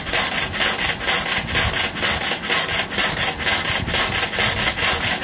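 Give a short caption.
Air-operated double-diaphragm pump on a gel coat spray machine running on about 3 bar of air, cycling in a fast, even rhythm of pulses as it primes, pumping fluid through to fill the vessel and lines.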